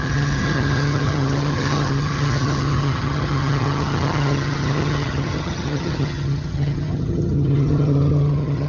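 Honda CB Twister 250 single-cylinder engine running at low speed in town traffic. About two-thirds of the way in it revs up, rising in pitch as the bike accelerates.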